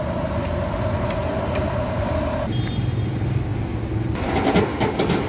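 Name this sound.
motor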